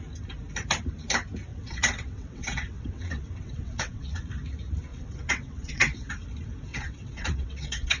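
Pencil scratching on paper in short strokes: a faint, irregular series of scratchy ticks.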